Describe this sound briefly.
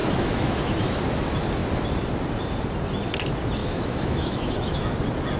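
Outdoor ambience: a steady low background noise with faint, scattered high bird chirps.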